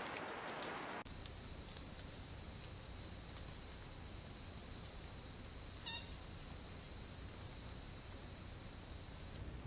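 Loud, steady, high-pitched insect drone that starts abruptly about a second in and cuts off abruptly near the end. A brief short chirp breaks through about six seconds in.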